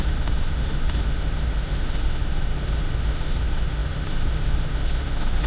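Small watercolour brush stroking over paper: a faint scratchy brushing, with two light clicks shortly after the start and another near the end, over a steady low background rumble.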